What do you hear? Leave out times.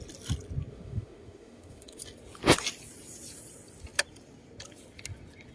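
Fishing-tackle handling noises: faint clicks and rustles as a small fish is worked off a lure.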